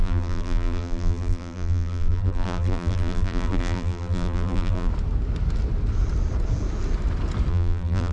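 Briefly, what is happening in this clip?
Wind buffeting the action camera's microphone as a 2020 Norco Range VLT electric mountain bike descends at speed, its knobby tyres rolling over dry, rocky dirt. Frequent small rattles and knocks from the bike over the rough ground.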